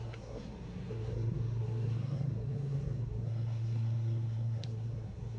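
A steady low hum with a few overtones, unchanging throughout, with a few faint clicks.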